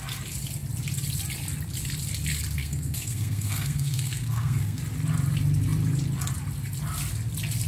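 Water running from a garden hose over a wet dog's coat, with scattered splashes and drips, over a steady low rumble.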